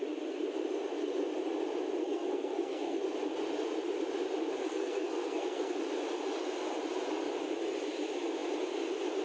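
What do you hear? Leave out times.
Freight train of open coal wagons hauled by an ET22 electric locomotive passing close by.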